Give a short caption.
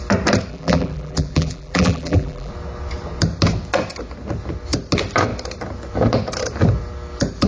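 Ratchet wrench with a socket clicking in short back-and-forth strokes as the bolts of a fuel tank's sending-unit flange ring are tightened, the clicks coming in irregular bursts with brief pauses between strokes and bolts.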